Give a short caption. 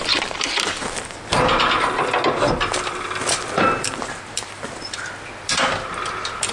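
Latches, hatch and tailgate of a pickup truck's wedge camper topper being worked by hand: a string of clicks, clunks and rattles.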